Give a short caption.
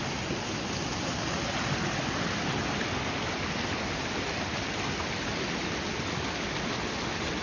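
Rain-swollen creek in flood, its fast water rushing steadily over rapids.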